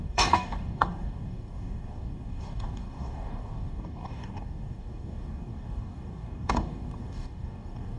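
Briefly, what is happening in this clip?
Hand-handling of winch parts and tools on a workbench.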